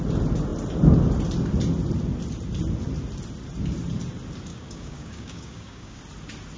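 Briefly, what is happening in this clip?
Thunder rumbling over steady rain.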